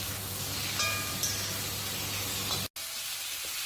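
Chicken pieces sizzling in hot olive oil in a cast-iron kadhai, with a metal spatula striking the pan four times, each strike ringing briefly. The sound drops out for an instant about three seconds in, then the sizzling carries on.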